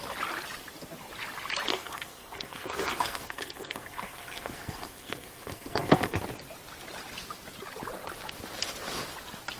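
Kayak paddle strokes in calm water, an irregular series of dips and splashes with water dripping from the blade. One stroke, about two-thirds of the way through, is louder than the rest.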